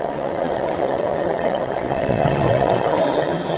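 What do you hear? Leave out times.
Scuba breathing heard underwater.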